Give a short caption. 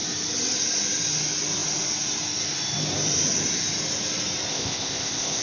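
Motors of an open dual-shaft paste mixer running: a steady high-pitched hiss with a low hum underneath.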